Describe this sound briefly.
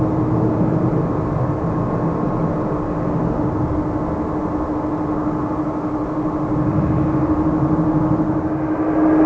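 Jet engines of a Japan Airlines Boeing 777 running at low power while it taxis: a steady rush with a held whining tone.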